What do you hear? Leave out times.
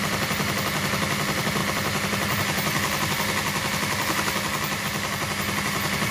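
Home-made belt grinder, driven by an old Soviet bench-grinder motor, running while a wooden stick is sanded on its fine-grit belt. A steady motor hum sits under a continuous rasping of wood on sandpaper, with a fast, even rattle.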